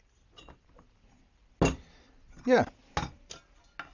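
A single sharp metal clank a little before halfway, with a brief ring, as the stainless steel pot and steel stove ring knock together, followed by a couple of lighter metal clicks near the end.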